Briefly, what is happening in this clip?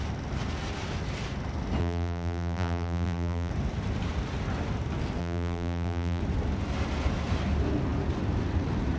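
Mixed freight train of covered hoppers and boxcars rolling past close by: a steady rumble of steel wheels on rail, with a few sharp clacks as wheels cross rail joints.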